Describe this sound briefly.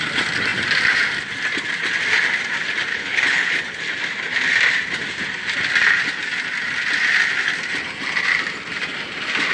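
1918 London concrete mixer running under its hit-and-miss Novo engine: the gearing and drum clatter steadily.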